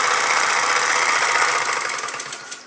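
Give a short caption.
Mamod SP2 toy steam engine with a belt-driven dynamo, running steadily with a fast mechanical whir.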